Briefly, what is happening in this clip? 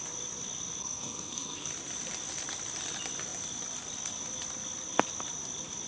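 Woodland insects calling.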